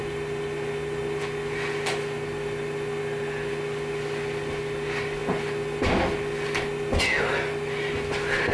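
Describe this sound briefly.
Soft thumps of hands and bare feet landing on a carpeted floor during burpees, several times at uneven intervals, over a steady electrical hum.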